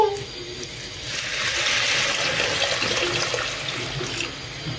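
Water poured into a non-stick pot of raw rice and onions, a steady splashing pour of about three seconds that tapers off near the end: the cooking water going in on the rice.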